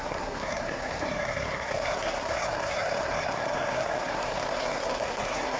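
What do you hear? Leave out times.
Volvo FH 420 truck's diesel engine idling steadily. It is louder around the front of the truck.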